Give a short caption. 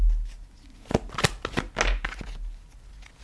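A deck of tarot cards being shuffled by hand: a quick cluster of sharp card clicks and rustles.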